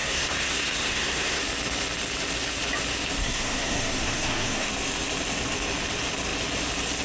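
Flounder fillets frying in a stainless steel skillet: a steady sizzle.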